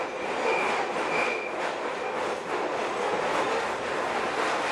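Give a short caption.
London Underground Piccadilly line train running through a tunnel, heard from inside the carriage: a steady, loud rolling noise of wheels on rail with a few clicks over the rail joints.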